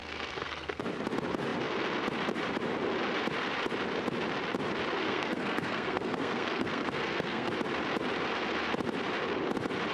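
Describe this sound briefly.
Aerial fireworks display: a continuous barrage of shell bursts and crackle.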